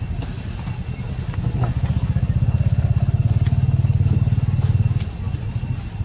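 An engine running nearby, a low, rapidly pulsing rumble that grows louder from about two seconds in and drops back just after five seconds.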